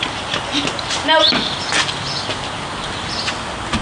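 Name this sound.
birds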